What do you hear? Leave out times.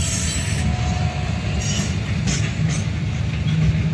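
Freight cars (covered hoppers and tank cars) rolling slowly over a grade crossing: a steady low rumble of steel wheels on rail, broken by scattered sharp clicks and clanks. Heard from inside a car.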